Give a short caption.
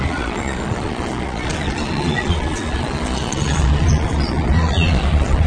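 Outdoor park ambience.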